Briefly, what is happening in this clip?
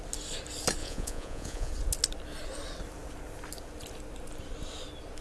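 Close-miked mouth sounds of a person eating a rice meal by hand: chewing, with many sharp crunches scattered through, over a steady faint hum.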